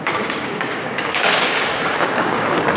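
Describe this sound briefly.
Ice hockey sticks clicking and tapping on the ice around a centre-ice faceoff, with a few dull thumps, over the rink's steady noise.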